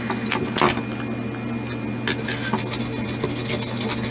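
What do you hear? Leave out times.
Hands handling and turning over a circuit board on a textured mat: rubbing and scraping, with a few sharp clicks.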